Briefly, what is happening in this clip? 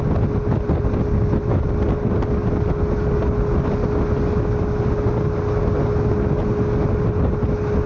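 Speedboat running at speed: a steady, loud mix of engine noise and rushing water and wind.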